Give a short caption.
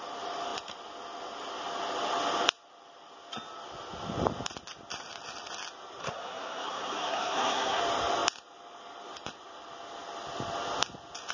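Stick (arc) welding on a steel drill pipe.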